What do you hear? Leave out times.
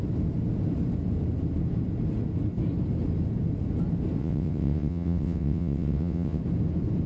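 Cabin noise of a Boeing 737-800 climbing after takeoff: its CFM56-7B turbofans and the rushing airflow heard from a seat over the wing, a loud, steady low rumble with no breaks.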